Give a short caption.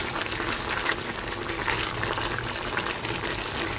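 A pan of sardine and instant-noodle stew simmering, bubbling and crackling, while a silicone spatula stirs through the noodles.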